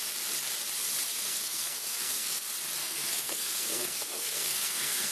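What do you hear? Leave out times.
Masala-marinated red snapper pieces sizzling in hot oil in a nonstick pan, a steady hiss, while the pieces are turned over.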